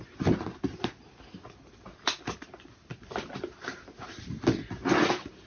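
Rustling of a linen cross-stitch piece being refolded and handled together with a sheet of paper and a project bag, in a string of short, irregular rustles and crinkles.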